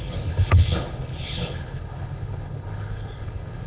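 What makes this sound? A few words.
birds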